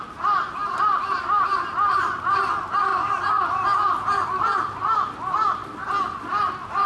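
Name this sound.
crow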